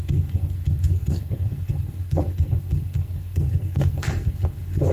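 Marker pen writing on paper: light, irregular taps and short scratches as each stroke is put down.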